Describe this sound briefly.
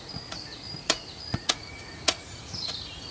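Outdoor nature ambience.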